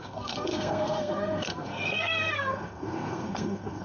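A cat meowing: one drawn-out meow that rises and falls in pitch about two seconds in, with fainter calls before it. A single sharp click comes just before the long meow.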